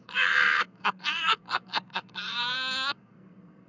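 A person laughing: a run of short laughs, ending about two and a half seconds in with one longer laugh that wavers in pitch.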